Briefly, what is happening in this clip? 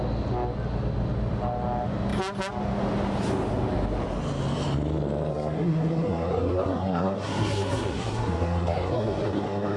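Convoy of lorry tractor units passing close by, their diesel engines droning.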